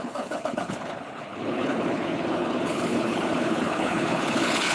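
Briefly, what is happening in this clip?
Dump truck's diesel engine revved to drive the hydraulic hoist as the bed tips up, with a steady whine, while a load of crusher rock slides out of the bed onto the pile in a continuous rushing rumble.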